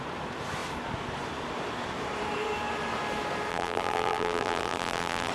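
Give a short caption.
Steady city street traffic noise from passing road vehicles.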